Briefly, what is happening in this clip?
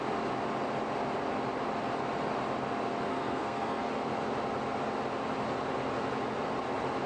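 Interior running noise of a Suzuki Every kei van with Auto Gear Shift, heard from the cargo area while it cruises at steady speed. The three-cylinder engine drones under steady road and tyre noise, with no gear change.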